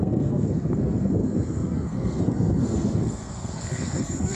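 Align T-Rex 550 electric RC helicopter in flight: its rotor blades give a low rushing noise and its brushless motor and drive give a steady high whine, which rises in pitch near the end.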